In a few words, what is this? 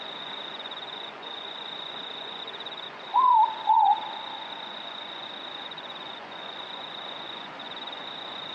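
owl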